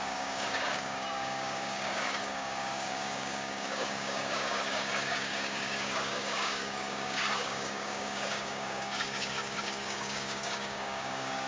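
Sisun portable pressure washer's electric pump running steadily with a constant hum, while water sprays and a small hand brush scrubs a rubber floor mat in uneven strokes.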